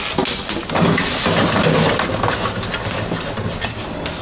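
A pressure-washer trailer's water-fill hose reel turning as its hose is pulled off by hand. A run of knocks and clicks comes in the first two seconds, then a quieter rubbing and rattle.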